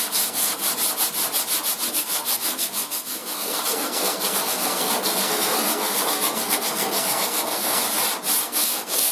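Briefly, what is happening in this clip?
Sandpaper on a small hand-held block rasping over cured body filler on a truck fender, in quick, rhythmic back-and-forth strokes with a few short breaks.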